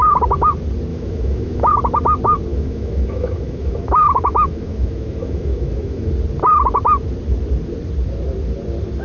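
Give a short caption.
Zebra dove (perkutut) cooing.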